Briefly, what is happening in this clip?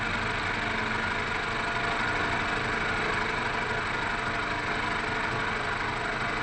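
Milling machine end mill taking a 50-thou-deep cut across an aluminum block.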